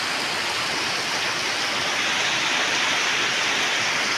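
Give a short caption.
Heavy tropical downpour.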